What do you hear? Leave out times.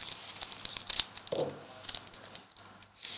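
Foil wrapper of a Magic: The Gathering collector booster pack crinkling and tearing as it is handled and ripped open, an irregular run of crackles and rustles.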